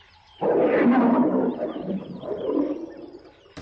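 A lion roaring once in a long, rough roar that begins about half a second in and fades away over about three seconds. A brief sharp burst of noise follows near the end.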